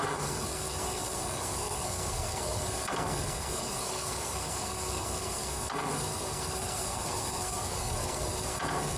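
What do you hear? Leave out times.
Steady hiss of water spraying under pressure from a Hüdig Iromat II TD hose-reel irrigation system, with a faint steady hum.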